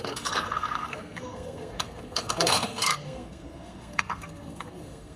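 Ceramic plates and bowls clinking against each other as they are handled from their stacks: a string of light clinks and knocks, busiest about two and a half to three seconds in.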